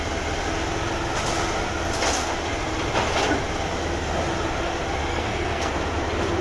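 Motorcycle engine running at low speed inside the enclosed shuttle carriage, a steady hum with a few brief clunks about one and a half to three and a half seconds in.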